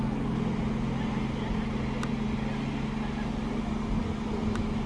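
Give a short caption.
Class 158 diesel multiple unit's underfloor diesel engines running with a steady low drone as the train approaches, with a few faint clicks.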